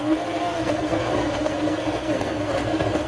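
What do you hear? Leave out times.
Hamilton Beach Personal Creations blender running, crushing ice cubes and frozen strawberries with banana and milk into a smoothie.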